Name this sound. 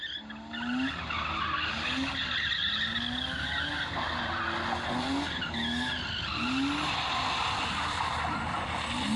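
drift car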